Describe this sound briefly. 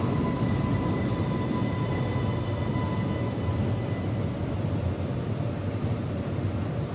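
Vienna U-Bahn metro train pulling into an underground station and braking to a stop. A loud rumble of wheels and running gear gradually eases.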